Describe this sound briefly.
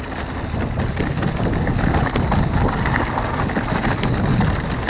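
Mountain bike riding fast down a dirt forest trail: wind buffeting the microphone over tyres rolling on the dirt, with many small clicks and rattles from the bike.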